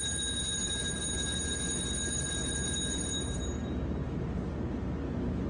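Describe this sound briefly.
Altar bell rung at the elevation of the consecrated host.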